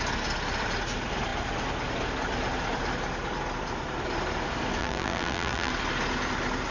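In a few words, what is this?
diesel engine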